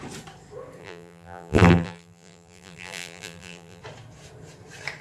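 One loud thump about two seconds in, with faint knocks and rustles of handling around it.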